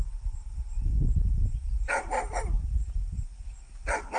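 A dog barking: three quick barks about two seconds in, then two more near the end, over a low rumble.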